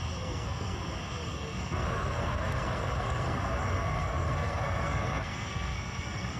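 Distant airport noise: a steady low rumble, with a hiss that comes in suddenly about one and a half seconds in and cuts off just as suddenly three and a half seconds later.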